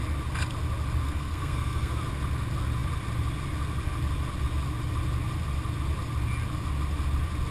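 Rally car's engine idling steadily, a low even rumble with a faint steady whine above it.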